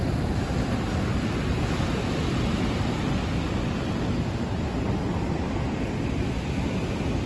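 Sea surf breaking on a beach in a storm: a steady wash of noise with a deep rumble underneath.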